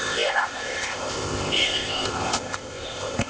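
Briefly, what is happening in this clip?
A vehicle horn honks over street traffic noise and voices.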